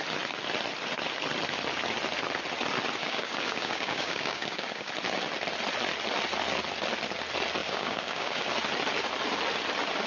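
Heavy rain drumming on an umbrella just overhead, a dense steady crackle of drops hitting the canopy. It cuts off suddenly near the end.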